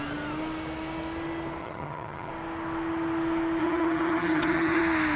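Electric motor and propeller of a radio-controlled airplane in flight: a steady droning hum that dips in pitch near the end. It grows louder in the second half, with a rushing hiss building under the drone.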